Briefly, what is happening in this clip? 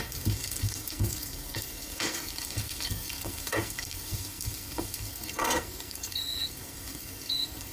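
Chopped garlic frying in oil in a stainless steel sauté pan, with a faint steady sizzle.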